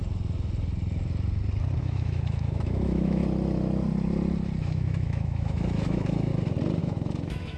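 Enduro motorcycle engine running while riding along a road, over a steady rush of noise. The engine note rises and grows louder about two and a half seconds in, then drops back, with a smaller swell a little later.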